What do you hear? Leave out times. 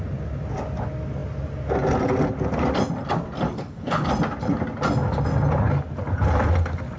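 Kobelco hydraulic excavator at work: its diesel engine runs steadily under load while the bucket and tracks clank and scrape repeatedly against rock and stones.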